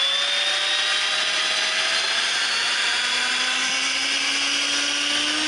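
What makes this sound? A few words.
cordless drill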